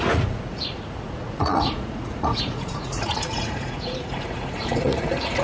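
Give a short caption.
Rhubarb-and-honey mead must being poured from a steel bowl through a steel funnel into a glass demijohn.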